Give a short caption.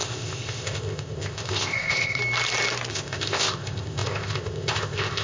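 Plastic zip-top bag of chicken in marinade crinkling and rustling as it is pressed shut and handled, with irregular small clicks as the zip seal is closed.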